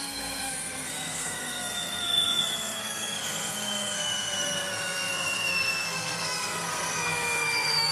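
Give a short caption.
AiResearch military gas-turbine auxiliary power unit spooling down after shutdown.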